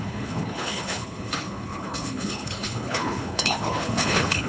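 Dishes and cutlery clinking over a steady restaurant-kitchen hum, with a run of sharp clinks near the end as forks strike a ceramic bowl.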